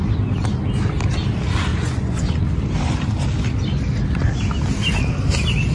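Outdoor ambience: a steady low rumble with scattered small clicks, and a few faint chirps about four and a half seconds in.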